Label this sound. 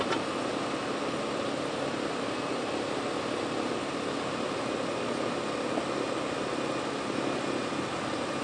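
air conditioner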